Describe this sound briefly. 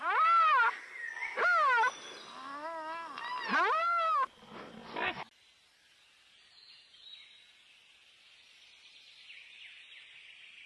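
Rhinoceros squealing.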